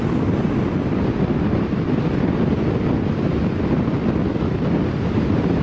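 Steady wind and road noise from a car driving along a city street.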